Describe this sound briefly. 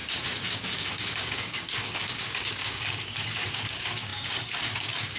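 Several typewriters being typed on at once: a dense, continuous clatter of keystrokes and typebar strikes.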